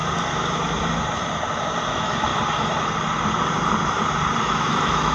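Motorcycle engine running steadily while riding along a road, mixed with wind and road noise.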